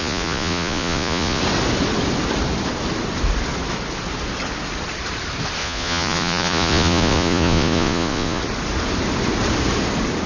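Rushing wind noise on the microphone, with no distinct events. It swells and eases, loudest about six and a half seconds in.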